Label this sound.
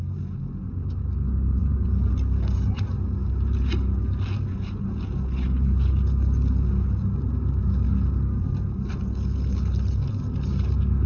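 rumble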